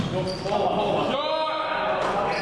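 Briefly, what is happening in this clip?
Basketball game in a gym: a basketball bouncing on the hardwood floor and sneakers squeaking in short, high chirps, echoing in the hall.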